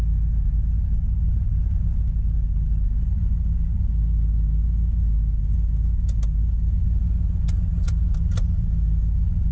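Turbocharged Mazda RX-7's engine running steadily at low revs with no revving, a low rumble heard from inside the cabin. A few sharp clicks come in the second half.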